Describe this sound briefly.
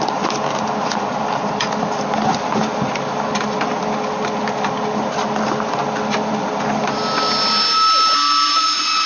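CNC router spindle running with a steady high whine, turning an up-spiral bit to surface an oak end-grain chopping board.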